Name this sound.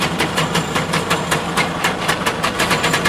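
scooter engine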